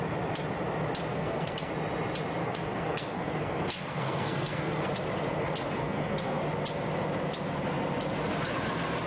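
Two EMD SW1200 switcher locomotives, each with a 12-cylinder 567 diesel, rolling slowly past at close range with their engines running steadily. Sharp clicks come from the wheels on the track every half second or so.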